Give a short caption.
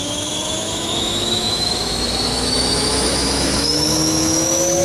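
Align T-Rex 450 XL electric RC helicopter spooling up.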